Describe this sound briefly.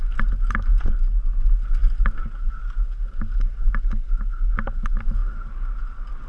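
Downhill mountain bike descending a rough trail, heard from a helmet camera: low wind rumble on the microphone, the bike rattling, with frequent sharp knocks over bumps and a steady high whir.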